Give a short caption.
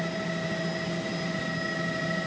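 Helicopter in flight heard from inside its cabin: a steady, loud engine and rotor drone with several constant high tones over it.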